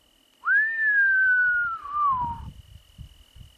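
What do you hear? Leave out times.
A person whistling close to the microphone. There is a short rising note.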